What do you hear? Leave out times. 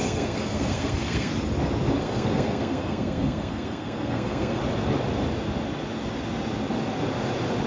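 JR East E231-800 series electric train arriving and slowing, its wheel and running noise fading as it loses speed.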